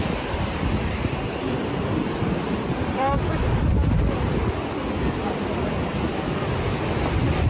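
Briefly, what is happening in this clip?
Atlantic surf breaking and washing over shore rocks, with wind buffeting the microphone.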